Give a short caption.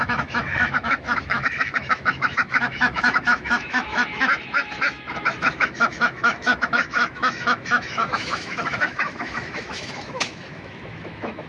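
Domestic ducks quacking in a long, rapid run of repeated quacks.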